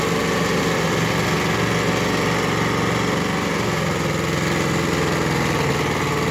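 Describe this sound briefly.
Predator 28RX stump grinder's engine running under load as its cutter wheel grinds into a large sequoia stump, with a dense chipping noise over the engine note. The engine pitch sags and recovers a few times as the wheel bites into the wood.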